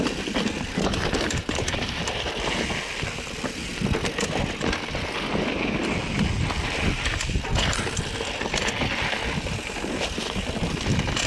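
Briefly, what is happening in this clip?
Mountain bike descending a dirt and rock trail: continuous tyre noise on the dirt, with frequent short rattles and knocks from the bike over rocks and roots.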